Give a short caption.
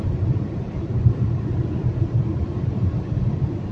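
Steady low rumble of a car travelling at highway speed, heard from inside the cabin: tyre and engine noise.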